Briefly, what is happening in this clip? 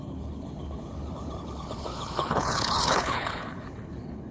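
Tamiya Grasshopper II RC buggy's 23T electric motor and gears whining as the buggy speeds past on grass, falling in pitch and fading.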